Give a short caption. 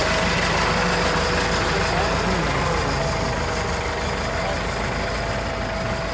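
Diesel farm tractor engine running steadily as the tractor drives off across soft sand, growing fainter as it moves away.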